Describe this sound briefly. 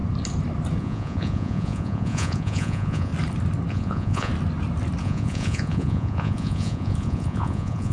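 Close-miked chewing with soft, wet mouth squishes and scattered small clicks and ticks, over a steady low hum.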